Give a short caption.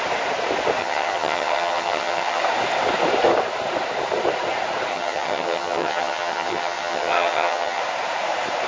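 Surf washing in over lava rocks and sand.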